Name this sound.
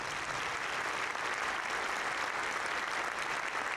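audience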